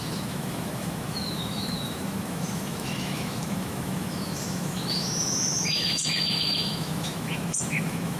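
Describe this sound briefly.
Birdsong in a repeating pattern.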